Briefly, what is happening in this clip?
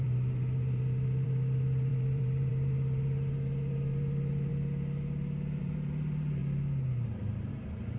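Vehicle engine running at a steady speed, heard from inside the cab.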